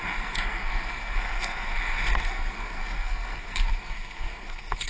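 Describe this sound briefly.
Wind buffeting the microphone as a downhill mountain bike descends a dusty dirt trail, growing louder as speed builds. Sharp knocks and rattles from the bike hitting bumps.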